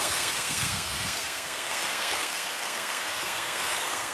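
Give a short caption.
Skis hissing and scraping over wind-rippled snow on a fast downhill run, mixed with wind rushing over the microphone.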